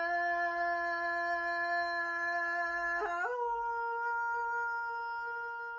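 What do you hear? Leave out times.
A woman's voice holding one long sustained note of Hmong sung poetry (lug txaj).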